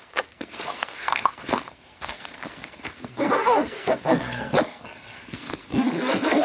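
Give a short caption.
Zipper on a nylon camera backpack being pulled, with the bag's fabric rustling and its strap buckles clicking as it is handled. A few short pitched, whine-like sounds come in among them.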